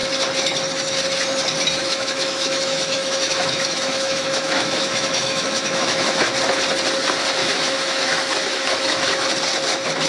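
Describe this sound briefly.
Twin-shaft shredder's cutter discs chewing through rubber tyres: a steady grinding with a constant motor whine and many small crunches.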